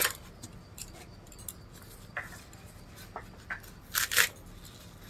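Kitchen clatter of metal utensils and dishes: a sharp clank right at the start, scattered small clinks, and two louder knocks about four seconds in.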